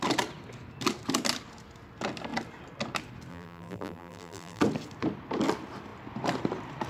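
Empty plastic water bottle crackling and crunching in short, irregular bursts as a dog bites and snaps at it.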